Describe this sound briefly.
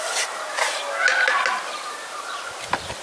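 Hens clucking and birds calling over a quiet background, with a few sharp clicks of a wooden spoon against a metal pan as it is stirred.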